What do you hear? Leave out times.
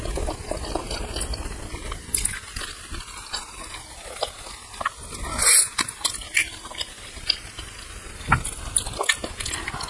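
Close-miked eating sounds: chewing and slurping of thin noodles in spicy broth, with a handful of louder, sharper slurps and mouth noises scattered among quieter chewing.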